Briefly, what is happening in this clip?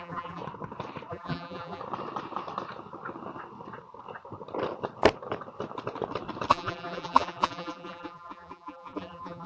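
Paintball markers firing.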